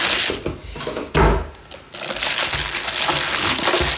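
Plastic wrap crinkling and rustling against styrofoam packing as a heavy metal cross-slide worktable is handled and lifted out of its foam tray, with a thump about one and a half seconds in.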